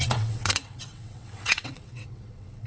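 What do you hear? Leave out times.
Scattered sharp plastic clicks and clatter as the white plastic door lock assembly of an LG top-load washing machine is handled and snapped back together, over a steady low hum.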